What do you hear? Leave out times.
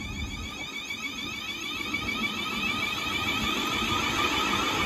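South Western Railway Class 444 Desiro electric multiple unit pulling away and gathering speed.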